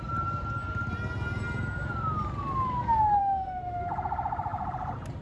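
Vehicle siren wailing: the tone holds high, glides down, and about four seconds in switches to a brief fast warble. Under it a steady rumble of street traffic.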